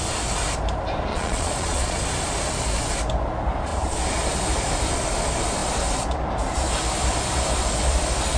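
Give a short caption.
Airbrush spraying paint.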